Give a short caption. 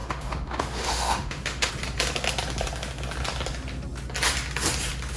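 Packet of dry onion soup mix crinkling and rustling as it is handled and the mix shaken out, in irregular bursts of crackle.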